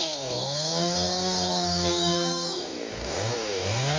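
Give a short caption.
Stihl MS 381 two-stroke chainsaw at high revs, ripping a dry angico log lengthwise into boards.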